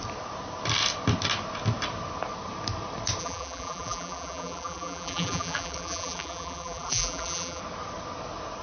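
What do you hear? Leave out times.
Plastic Lego bricks handled and snapped together: scattered sharp clicks and short clusters of small clatter.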